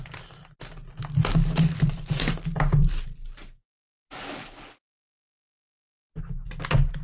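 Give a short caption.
A shrink-wrapped cardboard trading-card hobby box being handled and opened: irregular knocks and thunks of the box on the table, and crackling as the plastic wrap is torn off and the lid pulled open.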